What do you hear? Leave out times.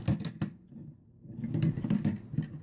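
Plastic housing of an electric meter being pried apart by hand at its snap-in tabs: scattered clicks, creaks and short scrapes of plastic.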